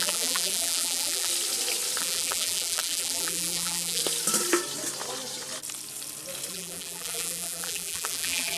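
Pangas fish pieces sizzling as they fry in mustard oil in a metal wok, a steady hiss, with a sharp knock about four and a half seconds in.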